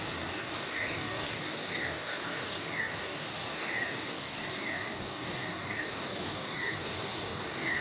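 Night-time forest ambience: a steady hiss and high, thin insect drone, with a short falling chirp from a calling night animal repeated about once a second.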